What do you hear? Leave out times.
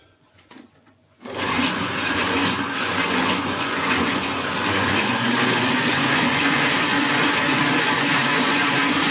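A click.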